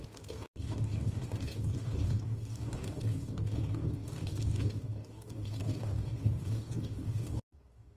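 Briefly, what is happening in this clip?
Tap water running and splashing steadily onto calamansi fruit in a basin as they are washed.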